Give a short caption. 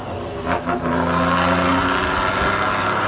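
Tractor-truck engine running through its newly fitted aftermarket exhaust, heard from inside the cab while driving. A steady drone dips briefly a few times, with short clicks in the gaps.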